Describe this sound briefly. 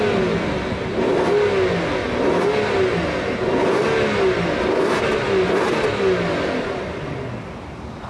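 2014 Rolls-Royce Wraith's 6.6-litre twin-turbo V12 free-revving while stationary, heard from behind the exhaust tips.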